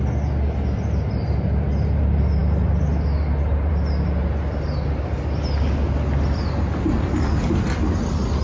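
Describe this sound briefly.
Steady low engine rumble with a bird chirping above it in short, high, repeated notes.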